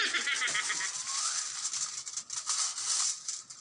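Aluminium foil crinkling and rattling as it is pulled off the roll and folded around a whole chicken. A loud rapid crackle comes first, then softer scattered crinkles and ticks.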